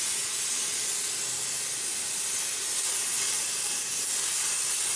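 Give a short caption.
A 105 A Hypertherm plasma torch on a CNC plasma table cutting metal plate: the arc and gas jet give a loud, steady, high hiss.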